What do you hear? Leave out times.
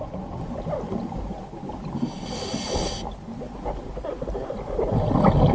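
Scuba diver breathing through a regulator underwater.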